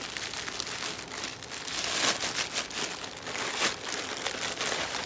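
Plastic packaging crinkling and rustling as it is pulled open by hand, with a series of short crackles.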